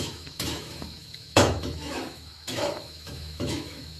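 Okra being stirred in a metal pan over a wood-fired clay stove (chulha): a utensil scrapes and knocks against the pan several times, the loudest knock about one and a half seconds in.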